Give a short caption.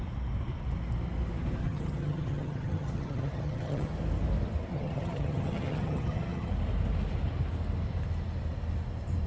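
Steady low outdoor rumble and hiss with no distinct events.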